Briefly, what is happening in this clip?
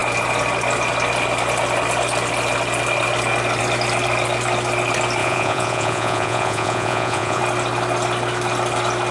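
Aquarium filter and pump running: steady trickling, splashing water over a low, even hum, with a faint high whine.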